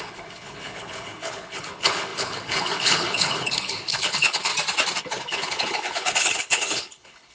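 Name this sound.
hand saw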